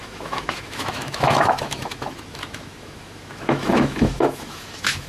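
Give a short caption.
Pages of a photobook being flipped through by hand: a few separate papery rustles and sharp flicks.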